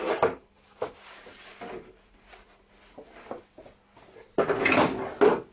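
Wooden pieces of a shop-made infeed support being handled: a knock right at the start with a scrape after it, a few light knocks, then a louder clatter of wood knocking and scraping about four and a half seconds in.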